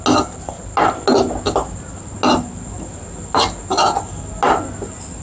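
A spatula stirring and scraping a thick onion-and-sauce mixture around a nonstick pan: about a dozen short scrapes, irregularly spaced.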